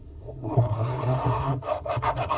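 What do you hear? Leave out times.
A coin-style scratcher rasping the latex coating off a scratch-off lottery ticket in quick repeated strokes.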